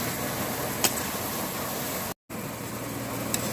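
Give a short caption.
Chicken curry cooking in a pan: a steady sizzling hiss over a low hum, with a few light clicks of a spoon against the pan.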